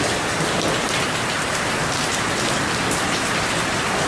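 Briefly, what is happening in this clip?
Thunderstorm.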